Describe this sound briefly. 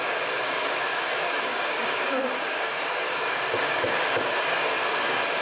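Bee vacuum running steadily as it sucks honey bees out of a colony, a constant motor noise with a steady hum.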